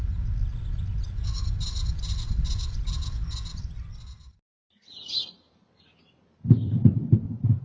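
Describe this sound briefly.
Sonic boom picked up by outdoor security-camera microphones, believed to come from a daytime fireball meteor.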